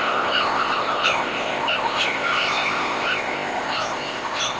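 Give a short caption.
A flock of birds calling: many short, falling calls overlapping, slowly fading out.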